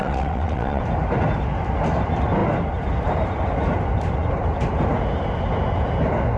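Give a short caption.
Sotetsu Izumino Line electric commuter train running at speed, heard from inside the front car.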